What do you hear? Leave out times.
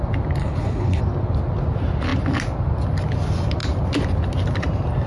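Scattered light clicks and rattles of small metal parts being handled as the carburetor, gasket, housing and screws are fitted together on a leaf blower, over a steady low hum.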